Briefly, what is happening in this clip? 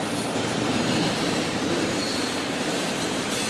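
BNSF double-stack intermodal freight train rolling past: steady rumble and clatter of wheels on rail.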